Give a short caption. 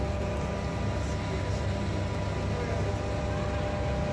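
City bus engine idling, a steady low rumble with faint constant tones above it.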